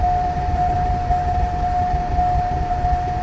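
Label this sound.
tone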